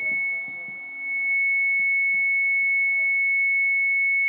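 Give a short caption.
A loud, steady high-pitched whine.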